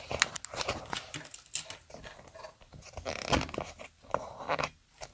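Foam and plastic airframe parts crackling and creaking as hands fit and press the top half of a small foam RC airplane's fuselage into place. The crackles and clicks are irregular, with one louder knock about three and a half seconds in.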